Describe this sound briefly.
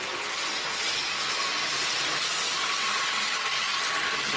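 Märklin HO scale model locomotive running on the track: a steady electric-motor hum with the rattle of its wheels on the rails, its motor turning again on freshly replaced brushes.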